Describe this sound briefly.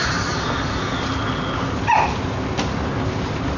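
Two long wailing cries, each bending and falling in pitch.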